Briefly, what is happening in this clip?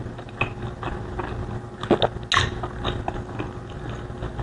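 Close-miked chewing and mouth sounds of a person eating Bicol Express with rice.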